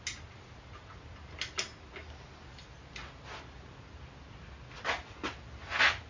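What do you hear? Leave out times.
Spanner wrench clinking against the BBSHD mid-drive motor's main fixing nut as the nut is tightened onto the bottom bracket shell.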